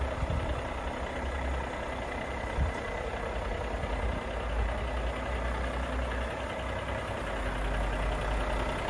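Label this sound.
truck engine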